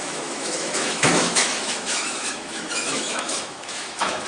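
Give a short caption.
Elevator doors and fittings clunking and clicking.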